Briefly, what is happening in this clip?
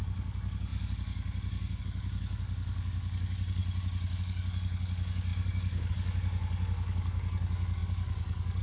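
2018 Triumph Bonneville Speedmaster's 1200 cc parallel-twin engine idling steadily.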